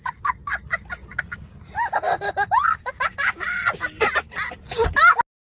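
A young child laughing hard, first in quick rapid cackles, then in higher, drawn-out squealing laughs. It cuts off suddenly near the end.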